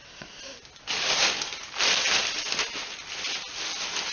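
Rustling and crinkling as a blouse and shopping bags are handled, loudest in two surges about one and two seconds in, then easing off.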